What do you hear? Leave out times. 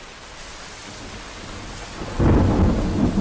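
Loud thunderstorm sound.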